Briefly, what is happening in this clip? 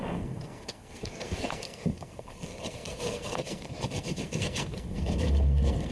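Handling noise of plasterboard work: scattered light clicks, scrapes and knocks as plasterboard sheets are shifted and a steel tape measure is pulled out and held against a board.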